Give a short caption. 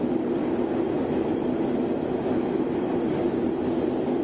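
Diesel railcar running, heard from inside the car: a steady rumble of the wheels on the track under the diesel engine's noise.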